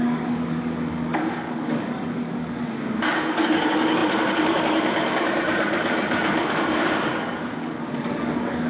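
Hydraulic breaker on a TEREX tunnelling excavator hammering rock in a rapid stream of blows for about four seconds, starting a little over two and a half seconds in, over the steady drone of the machine's engine.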